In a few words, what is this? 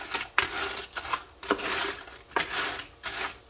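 frying pan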